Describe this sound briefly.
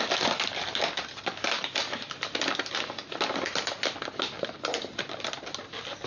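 Cardboard box being opened and clear plastic wrapping crinkling and crackling as the wrapped items are pulled out, an irregular run of crackles throughout.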